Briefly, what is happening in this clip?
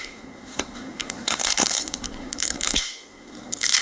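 Hands working a freshly 3D-printed PLA wrench and its printed raft: about five clusters of crackling and sharp clicks of hard plastic being handled and flexed.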